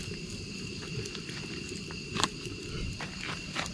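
Crickets or other night insects chirping steadily, with the wood campfire crackling: a few sharp pops, the loudest about two seconds in.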